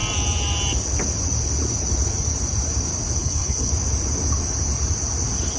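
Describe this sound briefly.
Insects chirring steadily over a low rumble.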